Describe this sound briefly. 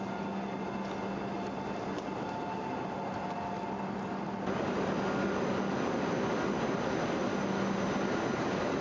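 E7-series Shinkansen bullet train pulling out of a station platform: a steady electric hum and whine.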